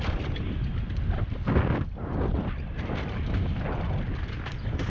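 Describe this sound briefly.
Wind buffeting an action camera's microphone during a bicycle ride.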